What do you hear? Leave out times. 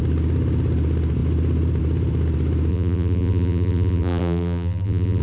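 Yamaha YFZ450R's single-cylinder four-stroke engine idling steadily, its idle set by a manual idle adjuster fitted in place of a failing idle air control valve.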